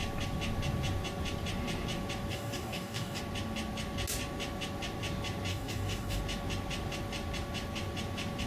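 Handheld 3D pen's small feed motor running faintly as it pushes ABS filament into a seam to weld it: a steady low hum with soft ticks about five times a second. A single sharp click about halfway through.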